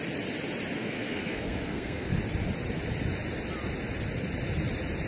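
Steady rushing outdoor noise of wind and sea surf, with low, uneven wind buffeting on the microphone from about two seconds in.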